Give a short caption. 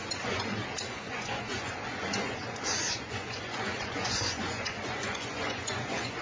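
Close-up eating sounds: a man chewing charred green chili peppers and rice, with scattered clicks of chopsticks against the plate and short wet bursts of mouth noise, over a steady background hiss.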